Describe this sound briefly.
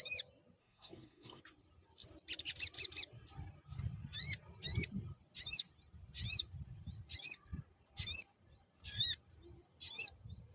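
Male olive-backed sunbird (sogon) chirping.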